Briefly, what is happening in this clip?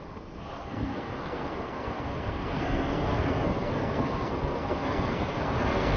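Ocean surf.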